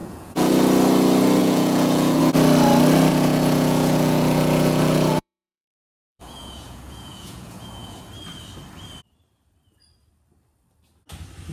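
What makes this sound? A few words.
ATV engine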